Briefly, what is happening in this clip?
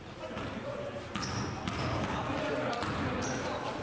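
Basketball dribbled on a hardwood gym floor amid players' shouts and chatter, echoing in a large gym, with short high sneaker squeaks scattered through.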